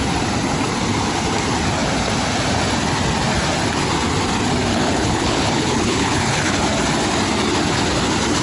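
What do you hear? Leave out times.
Shallow rocky river flowing over stones.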